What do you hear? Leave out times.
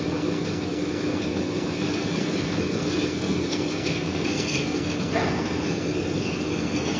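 Caterpillar 320D excavator's diesel engine running steadily with a constant hum.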